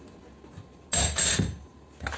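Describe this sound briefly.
Metal clanks, knocks and clinks as a pressure washer's electric motor is taken apart: the finned aluminium housing and copper-wound stator are pried, knocked and set down. The hits come irregularly, in loud clusters separated by quieter handling.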